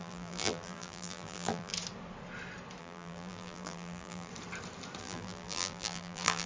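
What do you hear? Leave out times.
A large kitchen knife cutting through a crisp baked almond slab on baking parchment: scattered crunches and knocks of the blade down onto the worktop.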